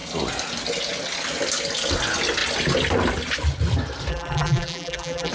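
Water sloshing and gurgling in the drain of a kitchen sink clogged with grease. From about two seconds in there are irregular low knocks and clatter from the work on the drain.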